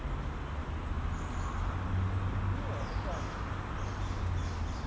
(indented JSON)
{
  "title": "Klaipėda, Lithuania, at school - laipėda, Lithuania, at school",
  "date": "2021-07-02 17:20:00",
  "description": "The soundscape at Zaliakalnis school. A pair of drunkards...",
  "latitude": "55.70",
  "longitude": "21.14",
  "altitude": "9",
  "timezone": "Europe/Vilnius"
}